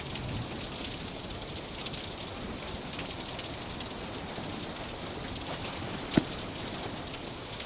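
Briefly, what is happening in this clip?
A steady, even hiss, like light rain, with a few sharp clicks.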